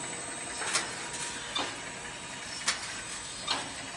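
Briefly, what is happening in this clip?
Automatic bird cage mesh welding machine running.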